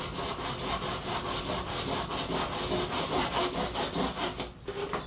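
Hacksaw cutting through a white plastic pipe, in quick, even back-and-forth strokes that stop about four and a half seconds in, followed by a few looser scrapes.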